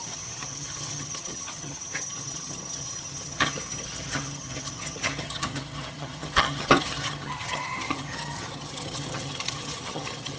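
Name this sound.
utensils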